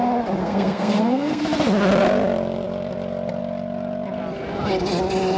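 Ford Fiesta RS WRC rally car's turbocharged four-cylinder engine at full throttle on a gravel stage, its pitch climbing and dropping with gear changes, with a spray of loose gravel about one and a half seconds in. After that a car's engine holds a steadier note, then rises again near the end.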